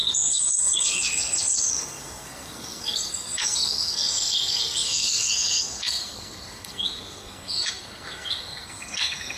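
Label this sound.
songbird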